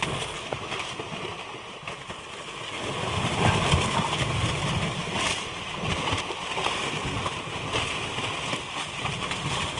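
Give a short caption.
A net full of fish thrashing in shallow water, a continuous churn of irregular splashes and slaps.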